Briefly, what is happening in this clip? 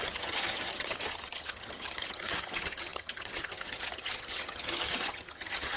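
Clear plastic bag crinkling and rustling continuously as hands dig around in it and work a soft-plastic lure out.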